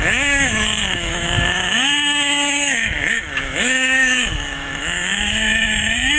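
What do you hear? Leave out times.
Small two-stroke nitro engine of an HPI Savage 4.6 RC monster truck revving up and down again and again, its pitch swooping high and falling back with each burst of throttle as the truck is driven.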